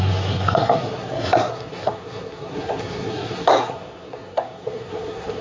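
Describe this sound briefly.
Hands punching down and kneading risen yeast pizza dough in a glass bowl to knock the air out of it, with about ten irregular sharp knocks of the glass bowl as it is gripped and shifted.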